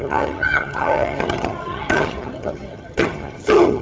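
Step-show performers and onlookers shouting and calling out, with a few sharp hits from the stepping in the second half. The loudest hit comes near the end together with a shout.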